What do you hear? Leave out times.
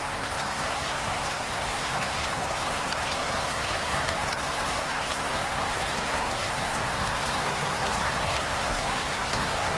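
Steady rain falling on wet ground, an even hiss of many drops.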